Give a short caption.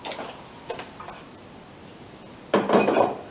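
Quilted moving blankets being pulled and dragged off an antique cutter sled.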